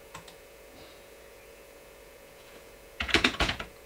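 Computer keyboard typing: one faint keystroke about a third of a second in, then near silence, then a quick run of several keystrokes near the end.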